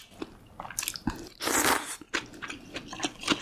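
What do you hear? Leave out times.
Close-miked eating sounds.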